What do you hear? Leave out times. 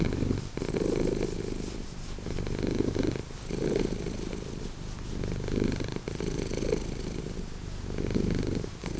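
Domestic cat purring as it has its chin scratched.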